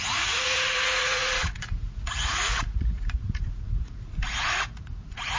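DeWalt DCS438 20V MAX XR brushless cut-off tool motor triggered four times, running free with no cutting wheel fitted. Each run is a whine that rises as the motor spins up. The first is held for about a second and a half, and the other three are brief blips.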